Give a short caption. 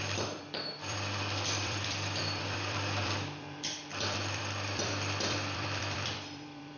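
Stick (arc) welding of a steel frame in short tack welds.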